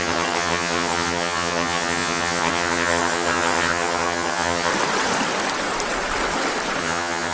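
Shallow mountain stream rushing over rocks in a fast riffle, a steady, even rush of water.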